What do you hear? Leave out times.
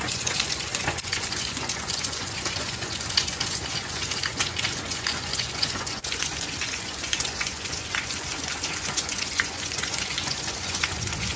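Steady rain falling, a continuous hiss dotted with many fine drop ticks.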